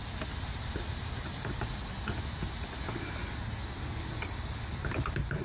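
Screwdriver clicking and scraping against a slotted shear bolt on the ignition lock clamp of a steering column: a few light clicks about one and a half seconds in, then a quick cluster of louder clicks near the end, over a steady low hum.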